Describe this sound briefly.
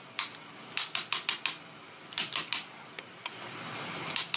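Steel chisel striking rapidly into a wooden horse carving.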